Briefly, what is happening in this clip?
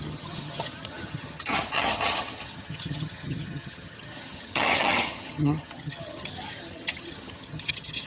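Metal tongs raking and scraping through a bed of small loose stones over roasted clams.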